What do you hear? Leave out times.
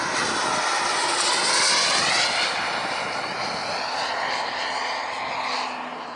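Radio-controlled model jet making a pass.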